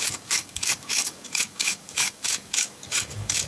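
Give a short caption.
Serrated knife slicing a red bell pepper by hand into strips.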